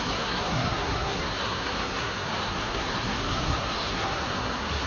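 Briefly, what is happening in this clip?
Heavy rain pouring down steadily onto concrete and roofing, growing a little heavier over the stretch.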